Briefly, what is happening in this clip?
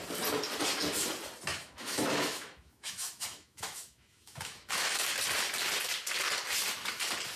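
A shipping package being handled and opened by hand: irregular rustling and scraping of packaging in bursts.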